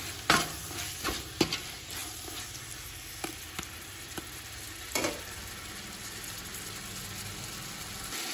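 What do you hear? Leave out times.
Metal spoon stirring and scraping tomatoes, onions and green chillies frying in oil in a large aluminium pot, knocking against the pot several times, over a steady sizzle.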